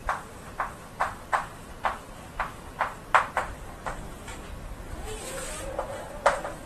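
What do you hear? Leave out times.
Chalk tapping and scratching on a chalkboard as a sentence is written by hand.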